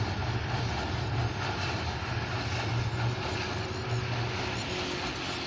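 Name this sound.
train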